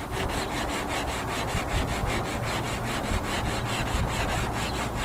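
Sandpaper being rubbed by hand over hardened body filler on a car fender, with the coarse 80-grit paper used for shaping the filler. Quick, even back-and-forth strokes, about four or five a second, stopping at the end.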